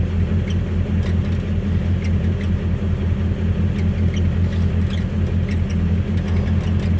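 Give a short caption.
Car engine idling steadily after a cold start, with an even, low, pulsing beat heard from inside the cab.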